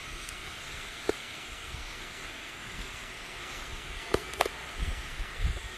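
Steady outdoor background hiss by a pond, broken by a few short sharp clicks, with low rumbling on the microphone near the end.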